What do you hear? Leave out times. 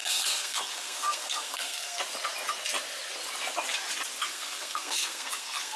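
Utensils scraping and clinking against dishware in an irregular run of short strokes.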